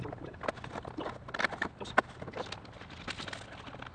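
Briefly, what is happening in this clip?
Heavy triplex service cable being hauled by hand out of a buried conduit and looped into coils: scraping and rustling with irregular knocks and slaps.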